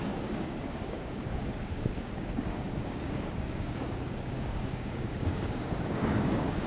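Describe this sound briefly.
Wind buffeting the microphone over choppy open sea, with waves splashing and sloshing close by; a steady rush of noise that swells a little now and then.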